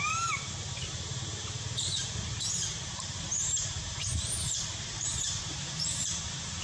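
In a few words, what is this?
animal call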